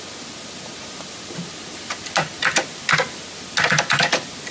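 Typing on the Apple IIc's built-in keyboard: quiet for about two seconds, then quick runs of key clicks as a line of text is typed.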